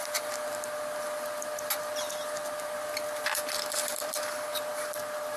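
Small clicks and scrapes of hard 3D-printed plastic being trimmed and fitted together by hand, with a cluster of sharper clicks about three and a half seconds in.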